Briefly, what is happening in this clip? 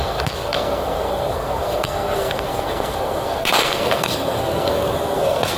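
Volleyball being knocked back and forth in a beach volleyball rally.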